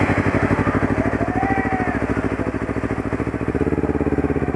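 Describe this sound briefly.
Motorcycle engine idling steadily.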